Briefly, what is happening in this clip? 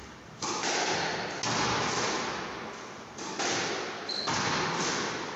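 A squash ball being hit by a racket and rebounding off the walls of a squash court in a continuous solo rally.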